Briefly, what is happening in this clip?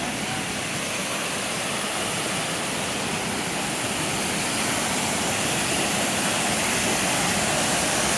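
A waterfall.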